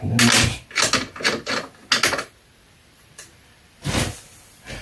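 Irregular clinks and knocks of metal hardware being handled while a bolt and mounting plate are worked off a push mower's underside: a quick cluster of short clicks in the first couple of seconds, the loudest about half a second in, then a few fainter ones.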